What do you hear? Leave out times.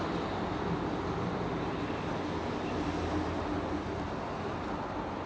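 Steady city road traffic.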